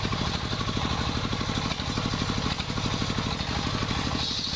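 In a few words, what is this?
circular saw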